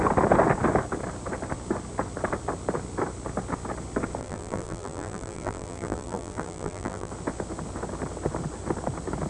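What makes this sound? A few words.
horse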